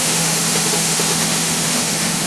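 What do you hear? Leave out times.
Farm tractor running a grain auger and grinder-mixer as shelled corn pours through: a steady machine drone with a low hum under a hiss of running grain.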